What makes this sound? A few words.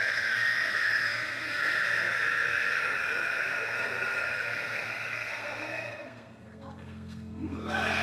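human scream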